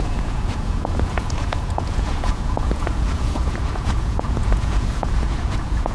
inside the pool, mariborski otok - autumn, red shoes, blue pool, wind rattle, walking